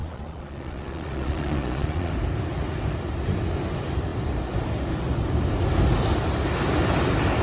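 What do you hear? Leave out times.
Ocean waves breaking over the sea wall of a natural seawater pool and washing across it, with wind buffeting the microphone.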